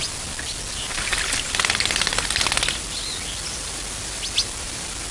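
A small dark bird bathing in a shallow tray of water: a burst of rapid splashing, about a second long, beginning about one and a half seconds in. Faint short bird chirps come now and then.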